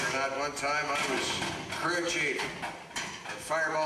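Voices making drawn-out wordless vocal sounds, with some clattering mixed in.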